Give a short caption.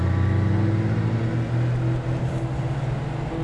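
Motorcycle engine running on the move, its pitch rising steadily as it accelerates, over a constant rush of wind noise.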